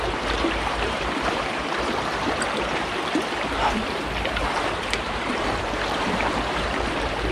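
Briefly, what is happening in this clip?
Shallow river running over a stony bed: a steady rush of flowing water.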